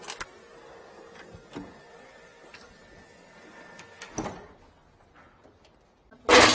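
Metal clicks and knocks as the latches and fittings of a drain-jetting truck's equipment compartments are handled, with a faint steady hum beneath. Near the end comes a loud, dense metallic clatter.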